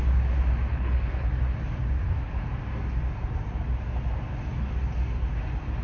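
Steady low rumble and hiss inside a stationary car's cabin, its engine idling.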